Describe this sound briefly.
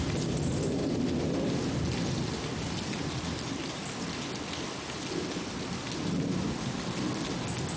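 Thunderstorm: steady rain pattering throughout.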